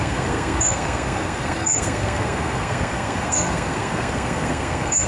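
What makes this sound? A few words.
bird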